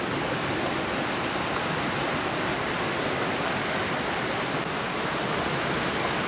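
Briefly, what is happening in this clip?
Steady rush of a shallow, fast-flowing stream running over rocks, an even wash of water noise.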